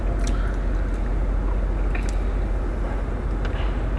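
Steady low rumble of a car's interior, engine and road noise heard from inside the cabin, with a few faint clicks scattered through it.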